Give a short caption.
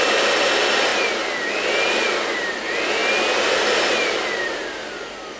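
Small electric air blower running, blowing air up through a funnel's nozzle: a steady rush of air with a high motor whine.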